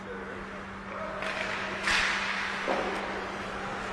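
Ice hockey rink ambience during play: a steady low hum under faint distant voices. About one and a half seconds in, a broad hiss of play on the ice rises, is loudest in the middle and then eases off, with one light click near the end.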